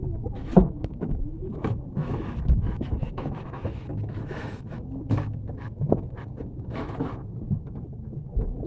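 Anchor being let go and its rope paid out over a boat's bow: a sharp knock about a second in, then a few seconds of scraping and rustling as the line runs out, with a second knock near the middle.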